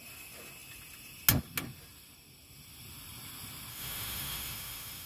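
Portable gas camping stove being lit under a kettle: two sharp clicks of the igniter about one and a half seconds in, then the burner catches and its gas flame hisses steadily, louder from about four seconds in.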